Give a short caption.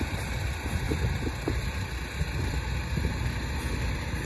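Wind rumbling and buffeting on the microphone outdoors: a loud, steady rushing noise with gusty low-end surges.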